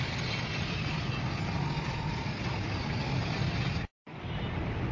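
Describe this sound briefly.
Steady street traffic noise from passing vehicles.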